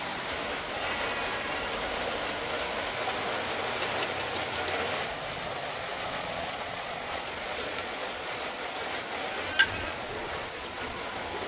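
Heavy rain falling steadily, with one sharp knock about nine and a half seconds in.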